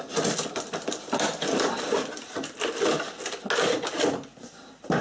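A cardboard box and its clear plastic bottle tray being handled: irregular crackling, scraping and clicking of card and thin plastic as the tray is slid out of the box.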